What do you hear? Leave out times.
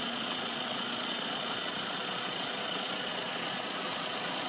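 Westpoint food processor motor running steadily with a high whine as it kneads a stiff flour dough in its bowl.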